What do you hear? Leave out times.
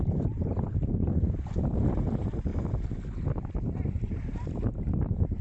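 Wind buffeting the microphone, rising and falling, over the splashing of a German shepherd pawing and digging in shallow water.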